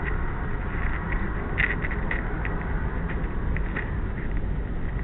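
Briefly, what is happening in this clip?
A hedgehog foraging right by the microphone: irregular soft clicks and smacks of it eating and shuffling, over a steady hiss.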